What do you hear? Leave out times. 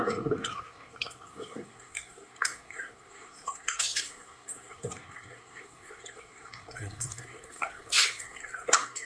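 People eating with their hands from ceramic plates: irregular soft clicks, taps and smacks from fingers, plates and mouths.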